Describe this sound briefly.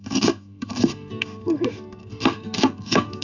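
Large kitchen knife chopping a white onion into strips on a plastic cutting board.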